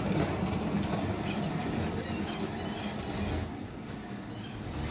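Hard plastic wheels of a Little Tikes Cozy Coupe ride-on car rolling over a concrete floor as it is pushed, a steady rumbling clatter that eases a little about four seconds in.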